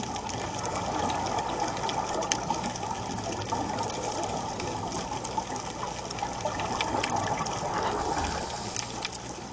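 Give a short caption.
Underwater ambience picked up by a camera in a waterproof dive housing: a steady rushing of water with a few scattered sharp clicks.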